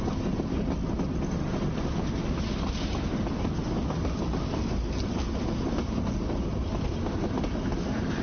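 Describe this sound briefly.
Metre-gauge passenger coach running on the track, heard from on board: a steady rumble of wheels on rails with a clickety-clack. Three brief higher-pitched sounds rise over it.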